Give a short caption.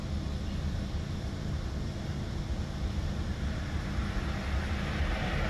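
Steady low engine rumble.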